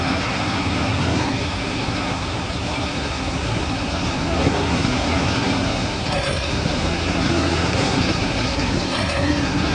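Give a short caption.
Heavy diesel engine of earthmoving machinery running steadily.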